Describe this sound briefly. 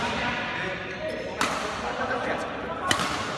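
Badminton racket strikes on a shuttlecock: a series of sharp smacks.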